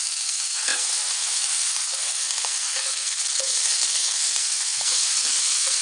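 Sea scallops searing in oil in a screaming-hot cast iron skillet as they are turned over one by one: a steady, loud sizzle with scattered small ticks and pops.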